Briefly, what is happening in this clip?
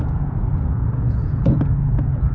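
Electric kayak motor running with a steady low hum, with a few light knocks scattered through it.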